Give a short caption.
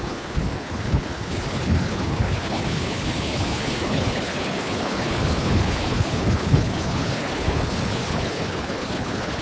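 Ocean surf breaking and washing on a rocky lava shoreline, with wind buffeting the microphone in irregular gusts.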